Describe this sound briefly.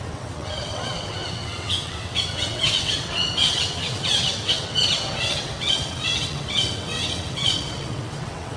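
A bird calling.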